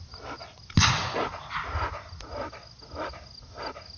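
A single sharp bang about a second in, fading out over about a second, followed by faint scattered sounds.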